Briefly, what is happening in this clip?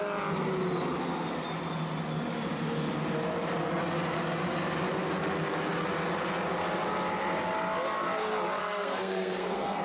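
Several four-cylinder pro-stock race car engines running around the oval, their pitch rising and falling over and over as the cars pass and go through the turns.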